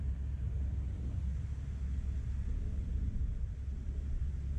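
Wind buffeting the microphone: a continuous low rumble with a fainter hiss above it.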